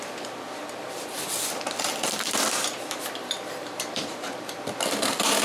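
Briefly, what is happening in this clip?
Cardboard shipping box being opened by hand.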